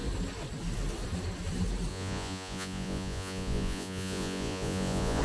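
Lawnmower engine running steadily.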